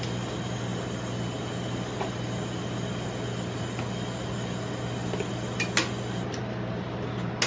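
Steady low hum of a rolled-ice-cream cold plate's refrigeration unit running, with a few sharp clicks of the metal spatula handling the rolls, once about two-thirds in and a quick pair near the end.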